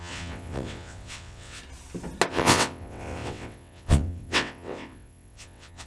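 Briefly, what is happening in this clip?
Hand wrench working the bolts of a truck's parking brake retainer plate: irregular metal clicks and clinks.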